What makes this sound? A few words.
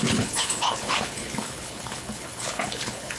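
dog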